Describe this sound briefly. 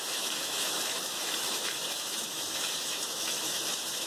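Heavy rain falling steadily, an even hiss of drops on tree leaves and a wet paved yard.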